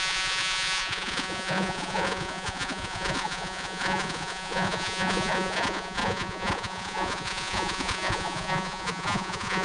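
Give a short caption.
BR Merchant Navy class 4-6-2 steam locomotive, a three-cylinder Bulleid Pacific, starting a train.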